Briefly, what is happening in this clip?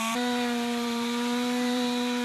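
Chainsaw running at high, steady revs as it cuts into the trunk of a fallen tree.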